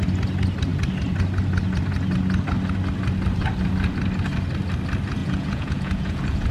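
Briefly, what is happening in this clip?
Single-cylinder diesel engine of a two-wheel walking tractor running steadily as it pulls a wooden cart along a dirt track, with an even chugging beat.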